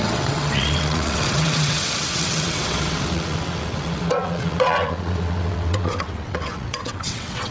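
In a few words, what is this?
cooking pot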